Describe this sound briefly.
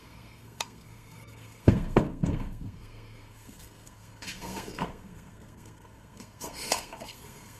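A folding knife cutting and scraping the rubber jacket of a power-tool cord while it is stripped, with scattered sharp knocks and rustles as the cord and tools are handled and set down.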